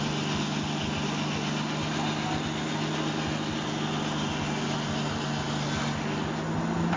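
Old-time sawmill running: a steady mechanical drone from the saw and its drive machinery, with a high hiss of sawing and sawdust blowing that eases off about five and a half seconds in.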